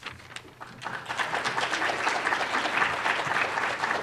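An audience applauding: a few scattered claps, then full applause from about a second in.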